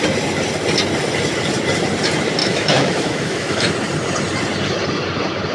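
Combine harvester machinery running with a steady mechanical rattle and clatter, with scattered clicks and a louder clank about two and a half seconds in.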